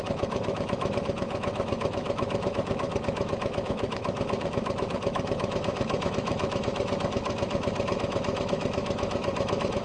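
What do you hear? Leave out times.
Old single-cylinder marine engine idling with a steady, even putt-putt-putt.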